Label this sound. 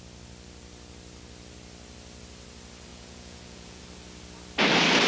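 ocean surf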